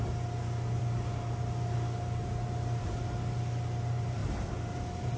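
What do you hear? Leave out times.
Honda 250 hp four-stroke V6 outboard running steadily at cruising speed, with water rushing along the hull and wake.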